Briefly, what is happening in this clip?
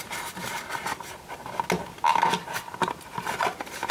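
Plastic body shell of a Hornby HST model power car being prised off its chassis by hand: several irregular sharp plastic clicks with light rubbing in between as the body clips are worked loose.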